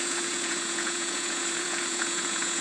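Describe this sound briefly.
KitchenAid 5KFC3516 mini food processor's electric motor running with a steady whine, its blade spinning through egg yolk, lemon juice and mustard while oil drips in through the lid to emulsify into mayonnaise.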